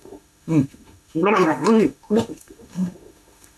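A man gargling and gurgling a mouthful of water in his throat without swallowing it, in a run of short wavering gurgles, the longest and loudest about halfway through.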